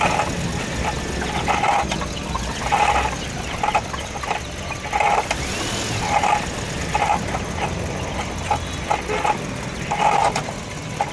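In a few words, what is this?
chicken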